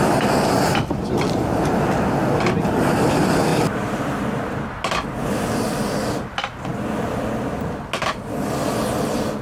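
Hand-pumped wooden bellows blowing air into a clay bloomery furnace during an iron smelt, making a steady rush of forced air and fire. The rush briefly dips between strokes, about every second and a half in the later part.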